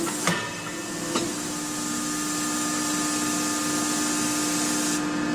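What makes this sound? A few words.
forging machinery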